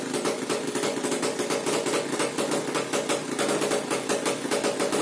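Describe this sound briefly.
200cc Yamaha Jupiter single-cylinder engine running loud through an open MP2 racing muffler, a rapid staccato of exhaust pulses.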